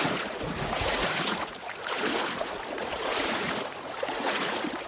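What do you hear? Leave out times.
A hiker's shoes splashing step by step through a shallow stream, with the sloshing of running water around them.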